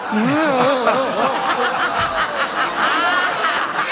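Studio audience laughing after a panelist's joke, many voices at once with chuckles and snickers mixed in.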